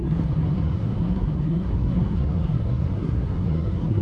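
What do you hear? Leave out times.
Airbus A319 cabin noise while taxiing: a steady low engine rumble and hum heard from inside the cabin.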